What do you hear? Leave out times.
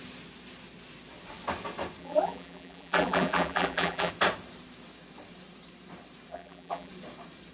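A quick run of about eight sharp clinks, a kitchen utensil knocking against a pot or bowl, over a low steady hiss of food frying.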